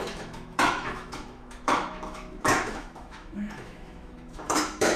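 Plastic clacks and rattles from the frame of a portable booster high chair as its height-adjustment legs are pushed and pulled between settings: about five sharp knocks, roughly a second apart, the last two close together near the end.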